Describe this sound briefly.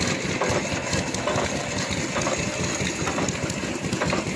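6 hp Ontario Wind Engine & Pump Co. 'Toronto' single-cylinder hit-and-miss gas engine running slowly.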